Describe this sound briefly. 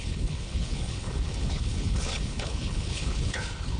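Strong wind buffeting the microphone in a loud, uneven low rumble.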